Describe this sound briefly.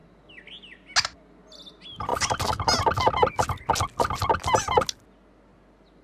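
Makka Pakka's babbling character voice.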